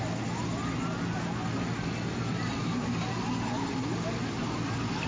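Boat motor running slowly with a steady low hum, under a high, rapidly pulsing buzz.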